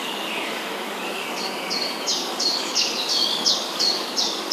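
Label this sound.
bird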